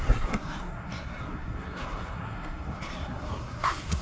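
Steady low rumble of wind on the microphone, with a few light knocks from the camera being handled about half a second in.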